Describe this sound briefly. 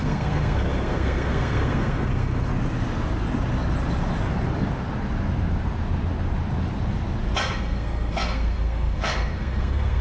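Road traffic: vehicle engines rumbling past on a town street.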